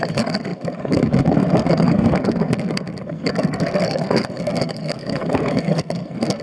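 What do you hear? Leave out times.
Mountain bike ridden fast along a dirt forest singletrack: a rough, uneven rumble from the tyres and bike over the ground, with frequent rattles and clacks as it hits bumps.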